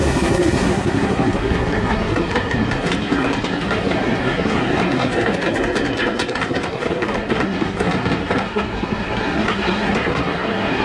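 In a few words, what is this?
steam train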